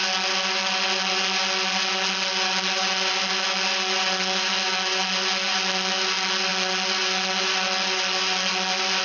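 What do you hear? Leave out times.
DJI S1000 octocopter's eight motors and propellers running steadily in flight, picked up by the camera slung beneath it: an even hum of several stacked pitches with hiss above.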